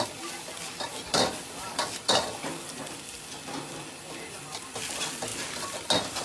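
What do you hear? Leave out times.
Egg fried rice sizzling in a wok over a high flame while a metal ladle stirs and scrapes it.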